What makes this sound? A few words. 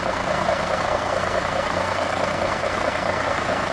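wood chipper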